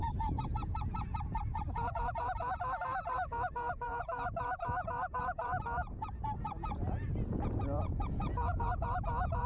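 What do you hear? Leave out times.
A large flock of geese calling together in a dense, continuous clamour.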